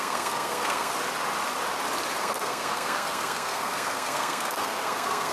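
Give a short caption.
Heavy rain falling steadily: an even hiss with scattered sharper ticks of single drops.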